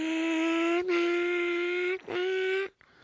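A man's voice imitating a motorcycle engine at speed: one held, slowly rising tone that dips briefly about half a second in, breaks off, and comes back a little higher before stopping about two and a half seconds in.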